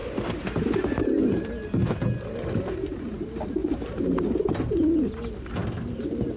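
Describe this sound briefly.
Pouter pigeon cooing over and over, a run of low, rolling coos.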